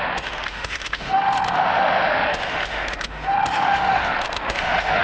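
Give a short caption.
Small-bore biathlon rifles firing in prone position, sharp shots at irregular intervals from several shooters at once, over a crowd of spectators cheering and calling out.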